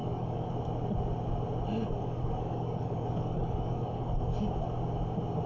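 Steady low mechanical hum with a rushing noise underneath, room background like a fan or air conditioner, with a couple of faint brief murmurs.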